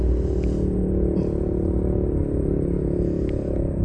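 An engine running steadily in the background, a constant motor hum without change in pitch, with a few faint clicks over it.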